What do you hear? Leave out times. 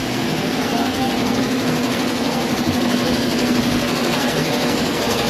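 Four-head Azura embroidery machine running, its needles stitching steadily.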